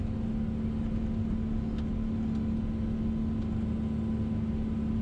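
John Deere excavator's diesel engine running at a steady pitch while the bucket digs the trench, heard from inside the cab as an even drone with a strong low hum.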